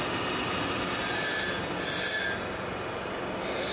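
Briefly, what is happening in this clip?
Steel knife blade being ground on a spinning abrasive wheel: a steady running noise.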